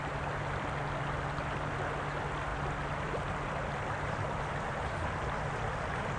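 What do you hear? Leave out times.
Shallow river water flowing over a rocky bed, a steady rushing with no breaks.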